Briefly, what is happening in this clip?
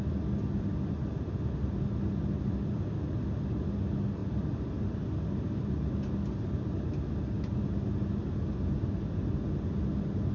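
Steady cabin drone of an Embraer 175 airliner in flight, its wing-mounted GE CF34 turbofans and the airflow making an even rush with a steady low hum.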